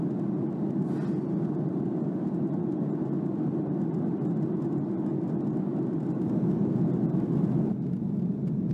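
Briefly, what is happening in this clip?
Steady cabin noise inside an Airbus A330-202 in flight: the rush of the jet engines and the airflow past the fuselage, heard through the window seat.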